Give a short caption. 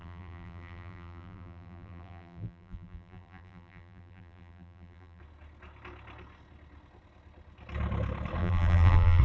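Wheeled farm tractor's diesel engine running as it pulls a plough through straw-covered ground, with scattered clatter.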